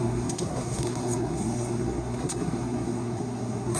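Steady low machine hum of room ambience, with a few light clicks and taps.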